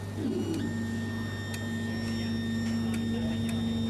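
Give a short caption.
CO2 laser cutter running while cutting: a steady hum from the machine with thin high whines from its stepper motors that jump in pitch as the head changes moves.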